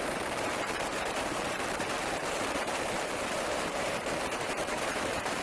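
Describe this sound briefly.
Steady loud roar of in-flight aircraft noise aboard a KC-130J Hercules tanker: rushing airstream and engine noise, with constant crackling of wind buffeting the microphone.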